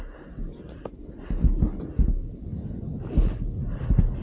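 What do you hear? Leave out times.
Skis running through powder snow, with wind rumbling on the microphone and irregular thumps and scrapes.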